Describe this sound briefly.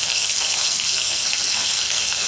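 Beaten egg sizzling in a hot frying pan, with light scraping of a metal spatula as the omelette is folded.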